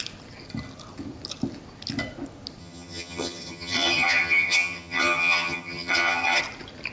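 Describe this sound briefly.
Steak knife and fork clicking and scraping on a ceramic dinner plate as steak is cut and eaten, with chewing between. The clicks come irregularly, with a few louder clusters of squeaky scraping.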